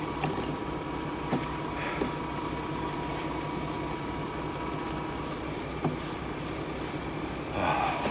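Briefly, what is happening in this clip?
Truck engine idling with a steady drone.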